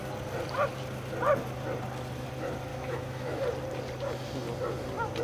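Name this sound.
animal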